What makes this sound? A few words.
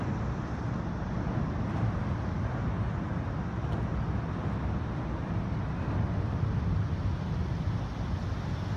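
road traffic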